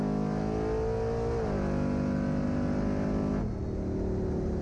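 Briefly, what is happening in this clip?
Drag car's engine heard from inside the cabin.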